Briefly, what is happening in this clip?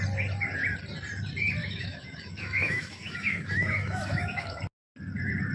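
A brood of newly hatched chicken chicks peeping nonstop, many high, short cheeps overlapping at once.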